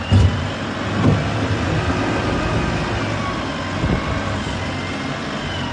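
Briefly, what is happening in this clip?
Engine of an AS-1.8 self-loading concrete mixer truck running.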